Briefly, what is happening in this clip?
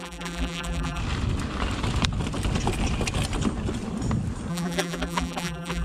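Mountain bike ridden fast down a dirt forest trail: a continuous rumble of tyres and frame over the ground, with frequent knocks and rattles as it goes over roots and bumps. A few short high squeaks come and go.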